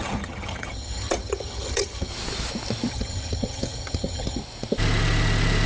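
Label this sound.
car engine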